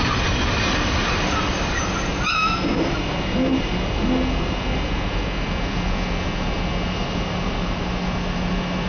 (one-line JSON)
{"title": "Bd Pierre Semard, Toulouse, France - a train leaves another arrives", "date": "2022-02-26 12:00:00", "description": "a train leaves another arrives\nCaptation : ZOOM H6", "latitude": "43.61", "longitude": "1.45", "altitude": "147", "timezone": "Europe/Paris"}